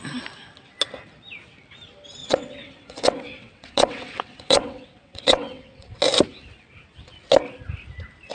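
Heavy broad-bladed knife chopping a red onion on a wooden board: about nine sharp chops, roughly one every three-quarters of a second.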